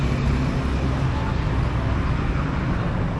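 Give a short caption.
Street traffic.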